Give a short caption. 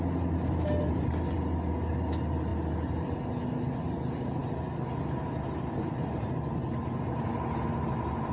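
Engine drone and tyre and road noise heard from inside a moving vehicle's cab, running steadily at cruising speed on the highway.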